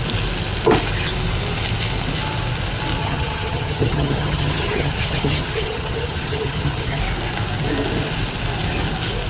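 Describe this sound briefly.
Minced beef sizzling on a tawa griddle after a splash of water, stirred and scraped with a wooden spatula. A few sharp knocks come through.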